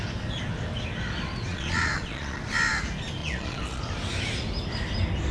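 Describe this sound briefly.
Birds calling.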